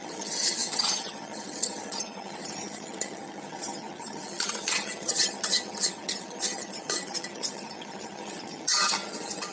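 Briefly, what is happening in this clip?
Whole spices, dried red chillies and a tomato tipped by hand from a stainless steel plate into a steel mixer-grinder jar. Many quick clinks and taps of steel on steel, over a steady low hum.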